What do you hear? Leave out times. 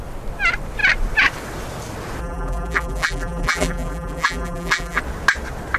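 Wild turkeys gobbling, in several bursts of rapid, evenly repeated notes with short pauses between them.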